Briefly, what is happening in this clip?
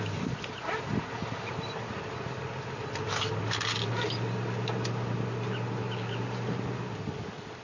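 Safari vehicle's engine idling with a steady low hum, fading in and out. A few sharp clicks and snaps fall over it.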